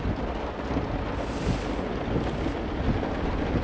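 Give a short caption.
Steady rain falling on a vehicle's roof, heard from inside the cab, over a low steady hum.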